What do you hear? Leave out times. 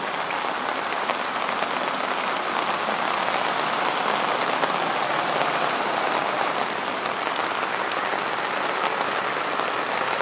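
Steady rain falling, a dense even patter of drops that keeps up without a break.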